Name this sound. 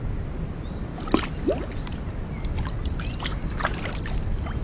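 water splash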